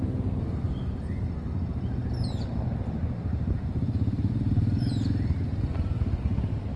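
Small motorcycle engine running at low speed, getting a little louder and higher about four to five seconds in. A bird repeats a short falling chirp about every two and a half seconds.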